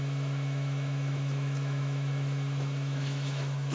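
Steady low electrical hum with a fainter higher overtone, unchanging throughout. A few short knocks and rustles come near the end.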